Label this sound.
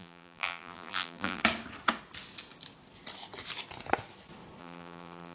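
plastic wrap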